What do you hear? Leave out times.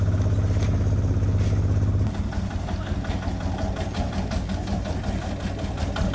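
An engine-driven chipper running steadily.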